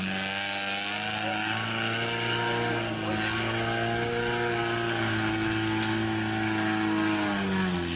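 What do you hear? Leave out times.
Off-road 4x4's engine revving under load as it climbs a steep mud slope, its revs swinging up and down.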